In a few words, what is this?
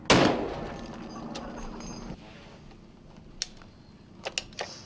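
rifle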